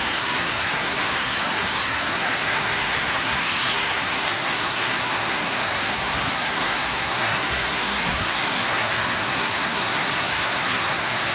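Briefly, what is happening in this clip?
Rain falling steadily, an even hiss.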